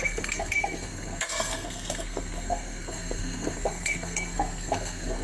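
Metal spoon clinking and tapping against the mouth of a glass jar while sliced jalapeño peppers are spooned in: irregular small clicks, a few of them ringing briefly.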